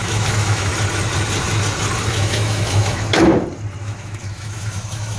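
Chevrolet V8 with headers idling steadily. A little past halfway the hood is slammed shut with one loud bang, and the idle is more muffled after it.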